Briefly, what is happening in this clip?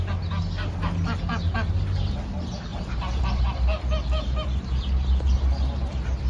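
Geese honking: rapid series of short calls in several bouts, over a steady low rumble.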